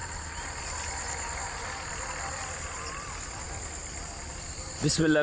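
Insect chorus in a field, a steady high-pitched trill that does not let up.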